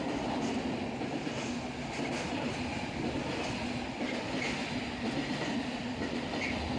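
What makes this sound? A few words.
freight train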